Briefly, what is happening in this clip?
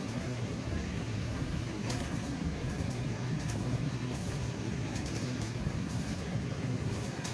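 Steady ride noise of a moving commuter train heard from inside a passenger coach: a low rumble of wheels on rails, with scattered sharp clicks and rattles.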